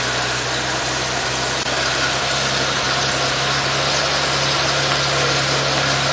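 Vintage fire engine's engine running steadily, a constant low hum.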